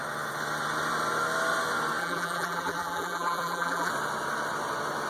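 Snowmobile engine running at a steady speed.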